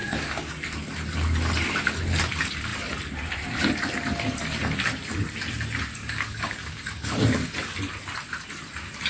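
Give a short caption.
Pigs eating at a concrete trough, a continuous wet slurping and chomping of feed with many small irregular clicks.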